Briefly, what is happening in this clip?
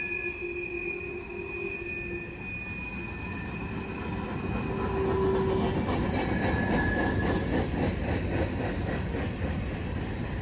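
Freight cars of a long freight train rolling past.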